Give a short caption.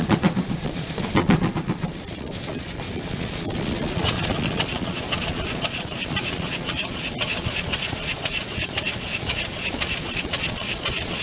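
Steam tank locomotive hauling a train, its exhaust beating in a quick, even rhythm over the rattle of the train.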